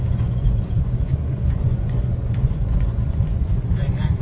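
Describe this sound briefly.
Car engine and road noise heard from inside the cabin while driving: a steady low drone.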